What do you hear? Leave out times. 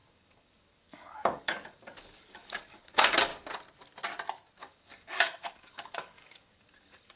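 Plastic casing of a small mini dehumidifier being pried apart and handled: scattered sharp clicks, knocks and short bursts of rattling as the shell halves come apart and the inner parts are moved.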